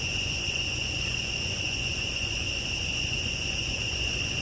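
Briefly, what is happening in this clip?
Insects shrilling in one steady, unbroken chorus at several high pitches, over a low rumble.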